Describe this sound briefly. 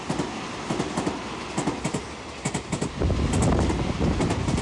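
A Tobu 50050-series electric commuter train passing close by at speed, its wheels clacking over the rail joints in a steady run of sharp clicks.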